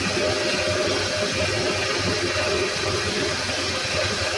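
Boxford metal lathe running steadily with its chuck spinning, giving an even machine hum with a constant higher whine.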